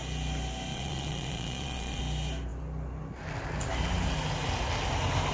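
Electric hydraulic pump of a portable car lift running steadily with a low hum and hiss as it raises a car.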